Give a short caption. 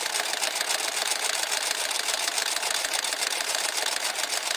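Frister & Rossmann 503 electric sewing machine stitching through a thick leather strap with its rolling foot, a fast, steady run of needle strokes. It opens with a few clicks as the foot is fitted.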